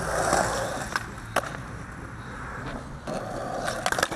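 Skateboard wheels rolling over rough concrete, with a few single clicks. About four seconds in, a quick run of sharp clacks as the board is popped into a flip trick and slaps back down on the concrete.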